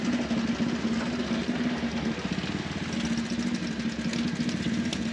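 Vintage motorcycle engine running with rapid, even firing pulses at a steady pitch that dips briefly about halfway through.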